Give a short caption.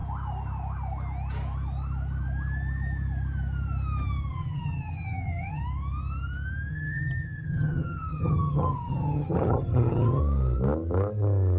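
Exhaust note of a Lexus IS 350's 3.5-litre V6 through a true-dual Flowmaster Flow FX system, idling steadily while a siren wails and briefly yelps.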